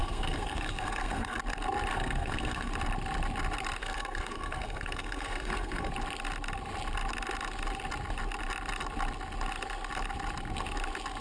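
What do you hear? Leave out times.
Mountain bike rolling along a rough dirt forest track, with steady rolling and rattling noise from the bike. A few sharp knocks come from bumps.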